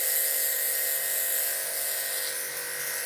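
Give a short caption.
Aimex D7 1800-watt electric high-pressure washer running steadily, its motor and pump giving a steady whine while the high-pressure water jet hisses against concrete.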